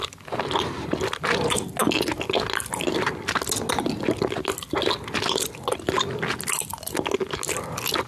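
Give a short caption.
Close-miked chewing of soft gummy candies: wet smacking and squishing mouth sounds with many irregular sharp clicks of lips and tongue.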